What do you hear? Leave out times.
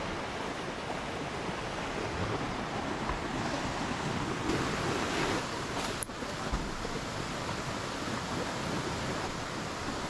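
Steady rushing of a river flowing over a small waterfall cascade, with a few brief soft rustles now and then.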